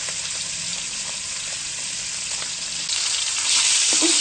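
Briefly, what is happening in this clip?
Tilapia frying in hot oil.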